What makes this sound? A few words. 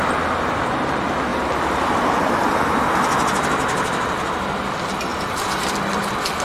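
tram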